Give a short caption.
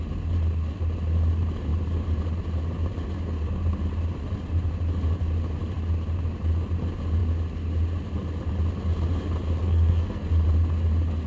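Wind buffeting the microphone of a camera mounted on the outside of a moving car, a steady, uneven low rumble over continuous tyre and road noise.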